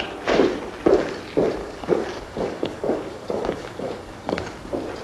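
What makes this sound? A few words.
footsteps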